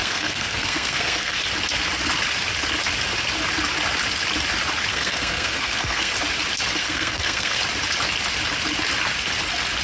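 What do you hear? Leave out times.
Steady light rain falling, with a few sharp ticks of drops landing close by.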